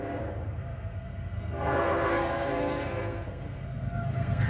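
Locomotive air horn blowing over the steady low rumble of a passing train. A short blast fades out just after the start, and a louder, longer blast comes from about two seconds in to about three and a half.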